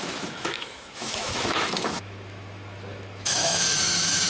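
Cardboard packaging rustling and scraping as a solar panel is slid out of its box. About three and a half seconds in, a cordless drill starts drilling, a loud steady whirring that carries on past the end.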